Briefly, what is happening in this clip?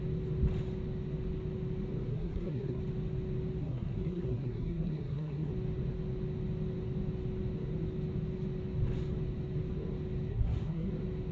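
Steady cabin noise inside an Airbus A320-200 with IAE V2500 engines.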